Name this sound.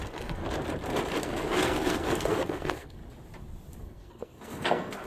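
feed pouring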